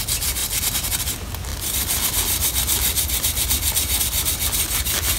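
Hand scraper scraping old gasket residue out of the machined grooves on the flange of a Ford Model A banjo axle housing: a faint run of quick, even scraping strokes, with a short break about one and a half seconds in.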